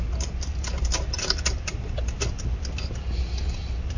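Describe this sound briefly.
Light, irregular clicks and ticks of a small Torx T5 screwdriver working screws out of a laptop's aluminium bottom cover, faint throughout.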